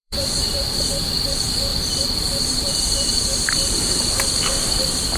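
Insects shrilling in a steady high-pitched chorus, starting suddenly after a moment of dead silence, with a fainter lower note pulsing about three times a second and a single click near the end.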